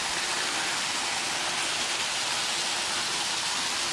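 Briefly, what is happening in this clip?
Steady rush of water flowing down a concrete channel and splashing into a rock pool.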